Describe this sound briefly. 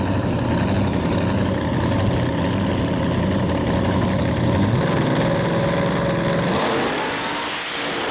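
Two drag-race cars' engines running loudly at the starting line.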